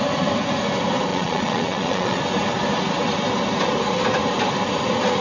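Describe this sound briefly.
Petrol burner of an NVA Kleinküche field kitchen burning with a steady rushing noise, freshly lit.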